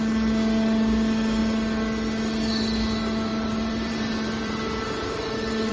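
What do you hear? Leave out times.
Hydraulic scrap metal baler running.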